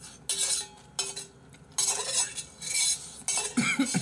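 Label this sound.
spoon and bowl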